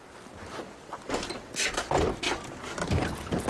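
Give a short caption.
A caravan door worked and slammed: a run of knocks and bangs.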